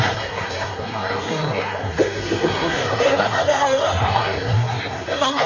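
Several people talking at once in a large room, overlapping voices and chatter, with one short knock about two seconds in.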